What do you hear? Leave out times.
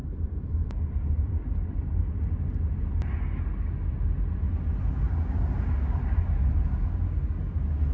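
Car cabin noise from the back seat of a moving car: a steady low rumble of engine and road.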